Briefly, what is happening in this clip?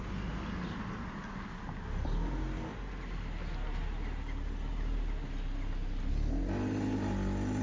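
City street traffic: a steady rumble of car engines.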